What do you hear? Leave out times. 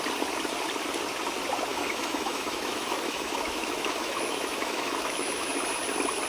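Small forest stream flowing steadily, an even rush of water. A thin, high, steady tone sits above it and grows stronger and weaker in places.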